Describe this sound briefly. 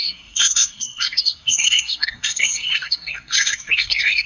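A noisy chorus of many small songbirds chirping and trilling over one another with hardly a break. It is a mixed bird-lure recording (suara pikat burung ribut) used to draw in wild birds.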